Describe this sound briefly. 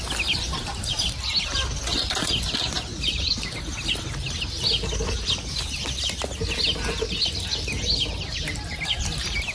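A flock of ducklings peeping continuously in quick, high chirps, with a couple of sharp knocks.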